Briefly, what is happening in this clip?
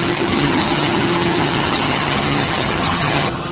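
Heavy goods trucks' diesel engines labouring through deep mud, revving up and down over and over.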